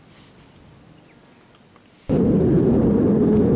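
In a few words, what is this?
wind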